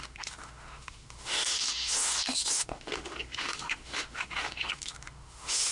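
Close-miked mukbang eating of shrimp and fried instant noodles: many small wet chewing and biting clicks, with long noisy slurps of noodles about one and a half seconds in and again near the end.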